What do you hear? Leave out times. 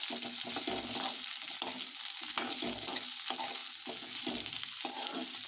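Sliced onions and green chillies sizzling in a little hot oil in a metal kadhai, with a steady hiss throughout, while a steel ladle stirs them, scraping and knocking against the pan at irregular moments.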